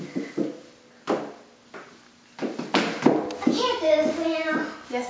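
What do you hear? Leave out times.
Talk between a girl and an older girl, a child's voice among them, with a few sharp taps of shoes on a hardwood floor between the phrases.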